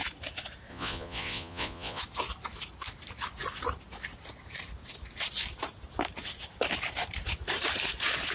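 Cardboard being torn, folded and pressed down by hand: an irregular run of crackles and rustles that gets busier in the last few seconds.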